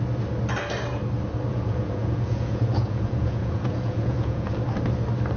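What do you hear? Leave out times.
Spatula scraping and clinking against a stainless steel mixing bowl while whipped meringue is folded into egg-yolk batter.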